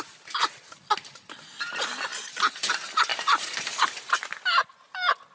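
A person laughing in short, repeated cackles, about two to three a second, with a couple of gliding vocal cries near the end.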